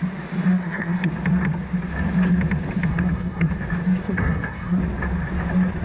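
Steady rush of wind and water from a sailing catamaran under way, picked up by a camera at the bow, with a few light ticks around the middle.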